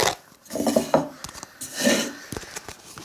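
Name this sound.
power drill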